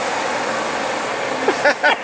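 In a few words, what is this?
laughter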